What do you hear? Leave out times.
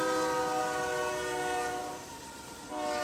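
Diesel locomotive air horn sounding a chord in long blasts for a grade crossing.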